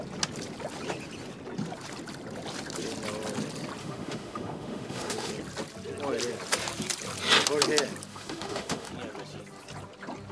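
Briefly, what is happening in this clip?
Wind and water noise around a small fishing boat, with scattered clicks and knocks from a baitcasting reel and rod as a hooked fish is played to the boat.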